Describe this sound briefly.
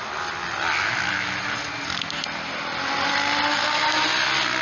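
Motocross dirt bike engines racing, several at once, their pitch climbing and dropping again and again as the riders work the throttle.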